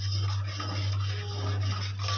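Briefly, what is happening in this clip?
Metal spoon stirring a pot of thickening milk and ground rice for phirni, scraping the stainless steel pot in a quick, uneven run of strokes. A steady low hum runs underneath.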